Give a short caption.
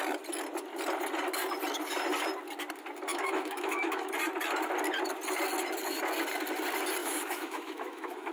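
Caterpillar hydraulic excavator running while its steel bucket digs into stony soil: scraping, crunching and knocking of bucket teeth against rock and earth over the steady engine.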